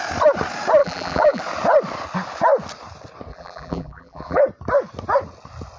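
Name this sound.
dog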